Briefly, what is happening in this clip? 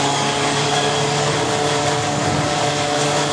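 Honda racing car's engine heard from inside the cockpit, pulling through a gear with its pitch climbing steadily, over a steady low drone.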